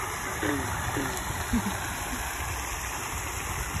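Steady splashing of a garden pond fountain over a low rumble, with a few faint, short voice-like sounds between about a half and one and a half seconds in.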